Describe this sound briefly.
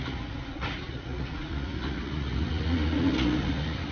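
Recycling truck running at work.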